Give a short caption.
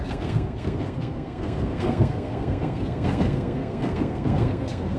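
Manx Electric Railway tram 20 running along the line, heard from inside its wooden saloon: a steady rumble with wheels clicking over the rail joints.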